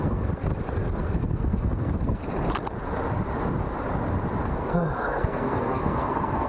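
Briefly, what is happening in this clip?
Wind rushing over an action camera's microphone together with the rolling noise of a KTM Ultra Ride mountain bike's tyres on a paved path. Loud and steady.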